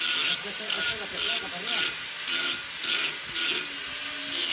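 Angle grinder cutting through steel, throwing sparks: a harsh, loud hiss with a high motor whine, swelling about twice a second as the wheel bites into the metal.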